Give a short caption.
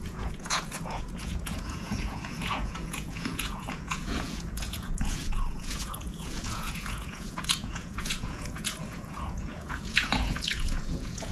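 Close-miked chewing and mouth smacking of handfuls of rice and chicken, with many small wet clicks, and fingers squishing and mixing rice on a paper sheet.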